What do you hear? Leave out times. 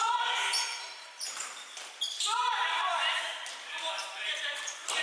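Players' shouts in a large indoor sports hall, with the sharp knocks of a futsal ball being kicked and bouncing on the wooden floor now and then.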